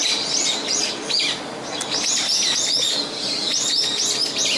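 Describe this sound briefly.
Small songbirds chirping and twittering: many quick, high calls in busy bouts with brief pauses.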